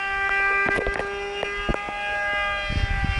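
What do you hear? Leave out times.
Electric motor and propeller of a depron RC Su-37 model jet whining steadily at constant throttle, one high tone with many overtones.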